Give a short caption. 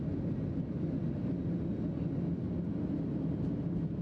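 Boeing 737-700 on its takeoff roll into lift-off, heard from inside the cabin: its CFM56-7B turbofan engines at takeoff thrust make a loud, steady, low roar.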